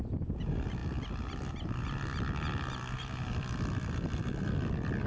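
Honda CRF230 dirt bike's single-cylinder four-stroke engine running under throttle as the bike rides through the track, its engine note holding fairly steady for several seconds. Wind rumbles on the microphone underneath.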